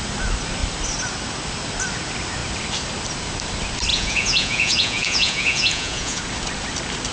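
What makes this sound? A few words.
bird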